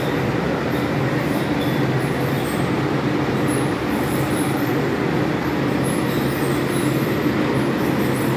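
Small 9-volt DC submersible water pump running, a steady even hum with a low drone. It is the cold-water pump, switched on by the dispenser's relay.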